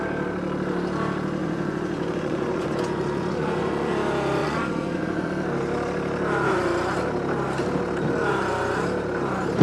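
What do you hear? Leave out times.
Kubota B2261 compact tractor's three-cylinder diesel engine running steadily while the front loader works a stump ripper through roots, its note wavering at times under load.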